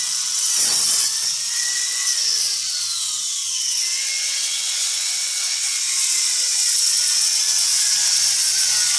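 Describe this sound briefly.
Angle grinder mounted in a stand, its motor whine rising as it spins up and falling as it winds down, again and again.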